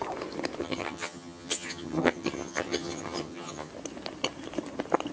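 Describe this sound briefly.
Close-miked eating of mousse cake: soft, sticky chewing with many sharp wet mouth clicks and smacks.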